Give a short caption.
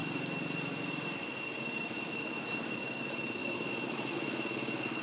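A steady low droning hum, like a distant engine, with two thin, steady high-pitched tones held above it.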